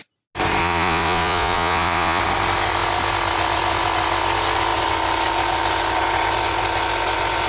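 A machine runs steadily, with a constant hum and drone that cuts in abruptly about half a second in.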